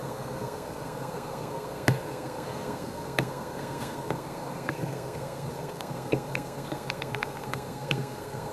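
A steady low hum of room tone, broken by a few sharp clicks and, about three-quarters through, a quick run of short high ticks, several a second.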